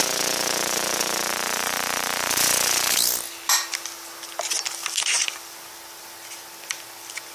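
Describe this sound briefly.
Discharge from the wire tips of an ion motor driven by an 833C vacuum tube Tesla coil in CW mode.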